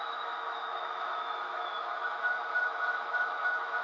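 Soundtraxx Tsunami sound decoder in an HO-scale Athearn Genesis SD70ACe model playing a diesel locomotive's steady engine sound through its small onboard speaker as the model rolls along the track.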